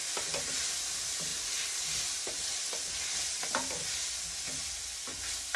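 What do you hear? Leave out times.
Chopped vegetables sizzling in oil in a stainless steel frying pan, with the scrape and clack of a utensil stirring them against the pan. A steady frying hiss runs under scattered small taps.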